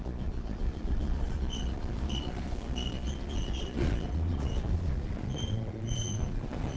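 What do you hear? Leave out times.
A Mobo 621-type tram heard from inside its cab while running.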